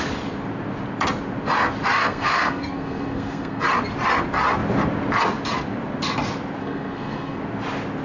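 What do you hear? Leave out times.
A hand knife cutting through a sheet of stiff paper in short scraping strokes, in quick runs of three or four.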